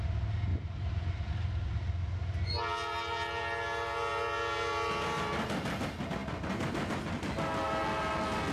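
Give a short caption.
Norfolk Southern diesel locomotives blowing their air horn, a chord of several tones, as a freight train approaches and passes at a crossing.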